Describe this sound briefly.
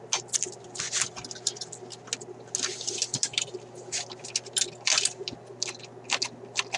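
Irregular clicks, knocks and short scrapes of a metal car-radio chassis and its parts being turned over and pried at by hand, over a faint steady hum.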